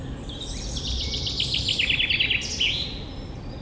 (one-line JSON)
{"title": "Lasne, Belgique - In the woods", "date": "2017-05-21 16:30:00", "description": "Recording of the birds in the woods. The first bird is a Common Chaffinch. After it's a Blackbird.", "latitude": "50.70", "longitude": "4.51", "altitude": "113", "timezone": "Europe/Brussels"}